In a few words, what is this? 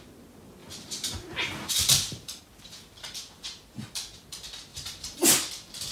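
cat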